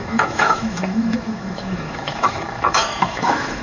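Small hard objects clicking and clacking on a wooden desk as a circuit board and tools are handled: a few sharp taps, the loudest about half a second in and again near three seconds.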